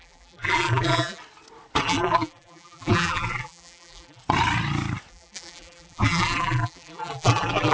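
Male lion roaring at close range: a series of short, loud calls, the first about half a second in and the rest following every second or so, running together near the end.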